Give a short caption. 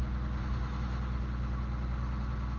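A sailing yacht's engine running steadily while motoring, a low even drone with a steady rush of water along the hull.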